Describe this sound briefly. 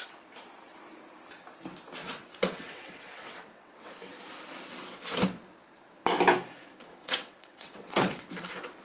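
Cardboard shipping box of a micro-ATX PC case being handled and opened.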